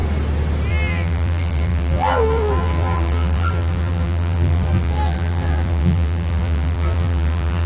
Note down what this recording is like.
The ambiance and dog sounds of the small village Niaqornat in the late evening. Recorded with a Zoom Q3HD with Dead Kitten wind shield.